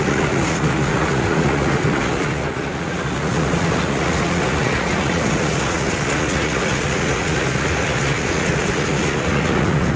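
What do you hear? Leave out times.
Wood crusher running, shredding wood into sawdust.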